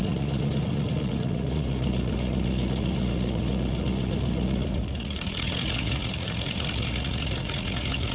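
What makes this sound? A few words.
car engine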